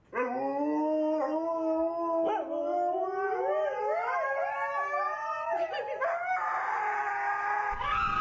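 Several dogs howling together: long held howls that rise slowly in pitch, with wavering bends. About seven and a half seconds in, a person's scream comes in over them.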